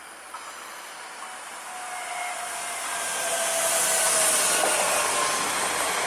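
Bombardier Talent 2 (BR 442) electric multiple unit approaching and running in alongside the platform, its rolling noise swelling steadily louder, with a faint whine that drifts slightly down in pitch. A single sharp wheel click about four and a half seconds in.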